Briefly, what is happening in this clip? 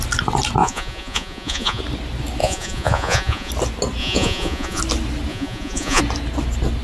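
Small dog chewing and crunching pieces of raw cabbage taken from the hand.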